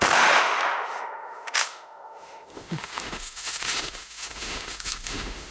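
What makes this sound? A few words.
shotgun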